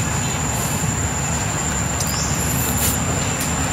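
Steady high-pitched insect drone, with a few short rising chirps every second or two and a low rumble underneath.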